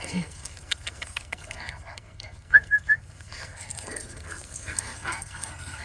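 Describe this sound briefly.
Dogs greeting: soft whining.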